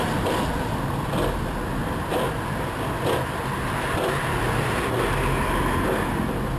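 Wheelchair rolling along a concrete sidewalk: a steady rumble of the wheels on the pavement, with a sharp knock about once a second as the wheels cross the joints between the slabs.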